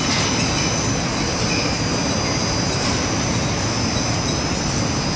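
Industrial machinery running with a loud, steady noise and a few steady high whines above it.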